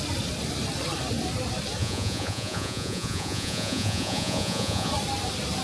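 Steady hiss, like running water or steam, with faint voices in the background.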